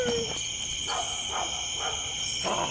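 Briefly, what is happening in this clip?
A steady chorus of night insects such as crickets trills throughout.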